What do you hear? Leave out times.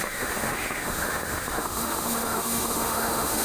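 TBS Discovery quadcopter's electric motors and propellers humming at a near-steady pitch, heard up close from on board.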